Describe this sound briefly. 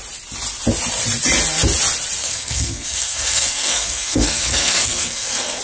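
Plastic bag crinkling and rustling as frozen minced meat is handled in it, with a few dull knocks of the frozen block.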